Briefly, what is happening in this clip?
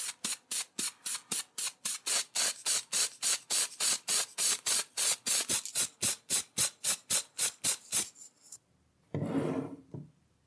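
A cordless drill, its trigger held down by a cable tie, spins up and runs steadily under the hiss of an aerosol spray-paint can.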